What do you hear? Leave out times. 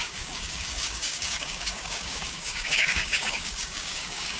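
Water from a hose spraying steadily onto an animal being washed down.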